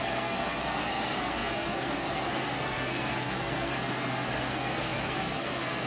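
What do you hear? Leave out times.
Heavy vehicle engines of a sugarcane truck and a tractor-mounted cane grab loader running steadily.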